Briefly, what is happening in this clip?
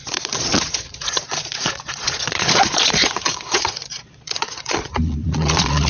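Dry twigs and dead leaves crackling and snapping in quick, irregular clicks as the brush is pushed through.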